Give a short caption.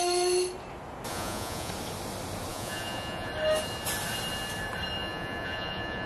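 Amtrak passenger train of stainless-steel Amfleet coaches rolling past.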